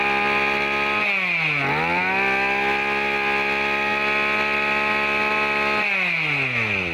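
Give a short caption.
Small 23cc two-stroke engine of a used Japanese Maru brush cutter catching and running.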